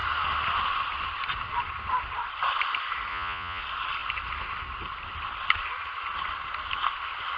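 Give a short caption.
Small waves washing and sloshing close up around a camera held at the water's surface, a steady churning wash with a low rumble underneath and a few faint clicks.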